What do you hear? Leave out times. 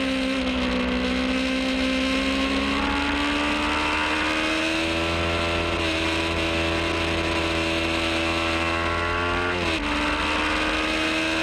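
Kawasaki Ninja 400 parallel-twin engine running hard on track, its pitch climbing and easing through corners.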